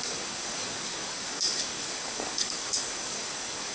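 A few faint, scattered plastic clicks over a quiet hiss as the plastic pivot-wheel housing of a Roborock S4 Max robot vacuum is handled and turned into place for its second screw. A sharper click comes near the end.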